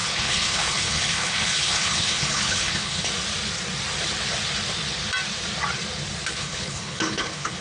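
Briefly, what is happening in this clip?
Onion and spice masala sizzling in hot mustard oil in a metal kadhai.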